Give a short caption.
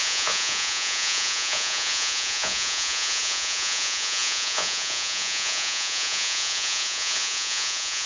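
Ground meat sizzling steadily in oil in a nonstick skillet, stirred with a wooden spoon that knocks against the pan several times. The meat is fried plain, without onion or spices, until dry.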